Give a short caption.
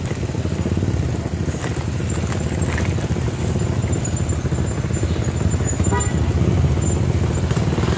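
Steady rumbling of wind buffeting the microphone while riding, over the drone of a motorcycle engine running.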